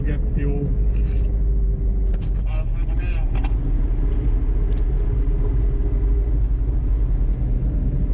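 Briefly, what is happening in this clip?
Steady low rumble of a vehicle's engine and tyres driving slowly on a paved road.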